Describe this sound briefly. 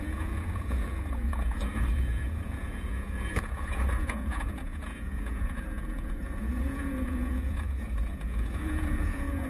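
Off-road vehicle's engine heard from its bonnet, over a heavy low rumble, its revs repeatedly rising and falling as it works along a rough bush track. Scattered knocks and bangs come through from the vehicle jolting over rocks.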